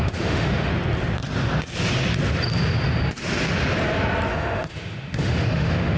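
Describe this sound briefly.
Volleyballs slapping off forearms and hands and bouncing on a hardwood gym floor, many sharp hits echoing over a constant hall din.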